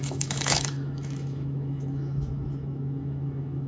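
Foil wrapper of a 2018 Topps Update baseball card pack crinkling as it is torn open, stopping about a second in. A steady low hum runs underneath throughout.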